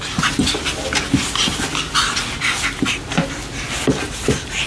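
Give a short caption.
Two capuchin monkeys play-wrestling: scuffling and rustling of fur and diapers.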